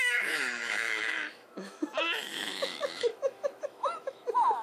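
Baby laughing and squealing: a loud excited squeal at the start, then a run of short rhythmic laughs, about five a second, ending in a couple of high squeals.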